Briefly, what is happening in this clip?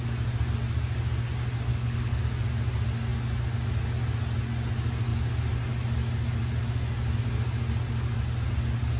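A steady low machine hum that holds at one even level throughout.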